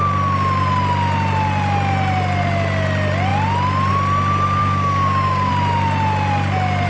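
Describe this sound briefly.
A siren wailing: each cycle rises quickly.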